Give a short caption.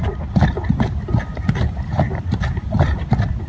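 Horse's hooves striking a dirt arena in a collected trot.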